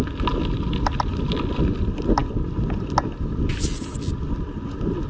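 Wind buffeting the microphone of a handlebar-mounted camera on a moving mountain bike, with riding noise from the bike and a few small rattling clicks. A short hiss comes about three and a half seconds in.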